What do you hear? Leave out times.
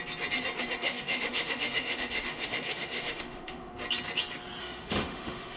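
Hand file rasping across the cut end of a .041-inch stainless steel O-ring wire, squaring the butt end perfectly flat so the straight-cut joint fits in the cylinder-head groove.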